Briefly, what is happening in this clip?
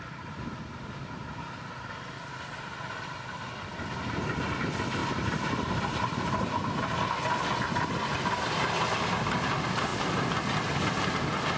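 A steam-hauled heritage train passes, with locomotive exhaust and coaches running over the rails.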